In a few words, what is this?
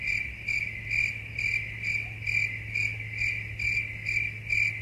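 cricket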